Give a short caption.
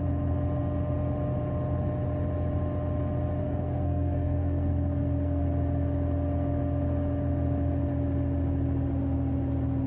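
New Flyer D40LF diesel city bus heard from inside the passenger cabin while driving at a steady speed: a constant low engine drone with a steady whine riding above it.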